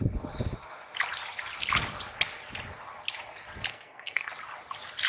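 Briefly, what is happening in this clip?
Hands splashing and scooping in shallow muddy floodwater among weeds: irregular small splashes and drips.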